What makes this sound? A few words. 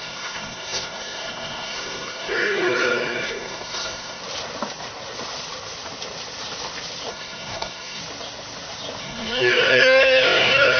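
cattle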